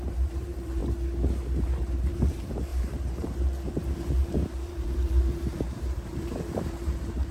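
Motorboat running at speed with a steady engine hum and a heavy rumble of wind buffeting the microphone, with irregular knocks and splashes of water against the hull.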